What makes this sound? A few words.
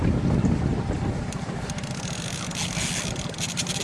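fishing reel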